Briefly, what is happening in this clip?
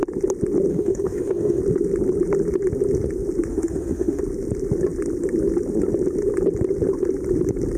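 Underwater sound picked up by a camera in its waterproof housing: a steady muffled rushing, with scattered sharp clicks throughout.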